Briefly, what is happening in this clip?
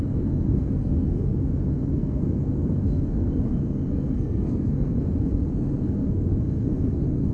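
Airbus A330-200 cabin noise: a steady rumble of engines and airflow heard from inside the cabin.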